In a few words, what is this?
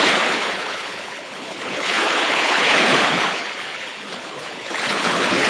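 sea waves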